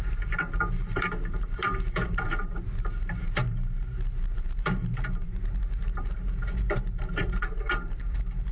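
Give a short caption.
Steady low hum of the boat's engine running, with scattered knocks and clicks of tackle and gear on the deck.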